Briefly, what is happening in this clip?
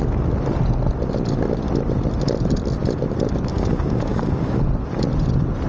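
Moped ridden along the road: wind rushing and buffeting on the microphone over the steady running of its small engine.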